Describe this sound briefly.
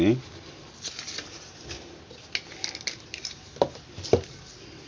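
Light plastic clicks and rustles from a small plastic spray bottle being taken apart by hand, its pump sprayer pulled off.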